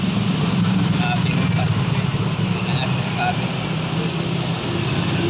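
A motorcycle engine running steadily close by, its hum easing off about four and a half seconds in, with faint street noise.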